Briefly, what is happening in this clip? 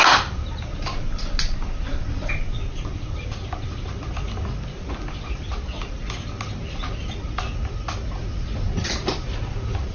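Hand tool work on a plastic-housed electric hand planer: scattered light clicks and scrapes as a screwdriver turns screws into the housing.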